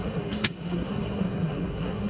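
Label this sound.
gunshots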